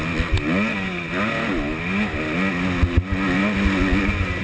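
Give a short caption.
2013 Kawasaki KX250F motocross bike's four-stroke single-cylinder engine, revving up and falling back over and over as the throttle is worked around the track.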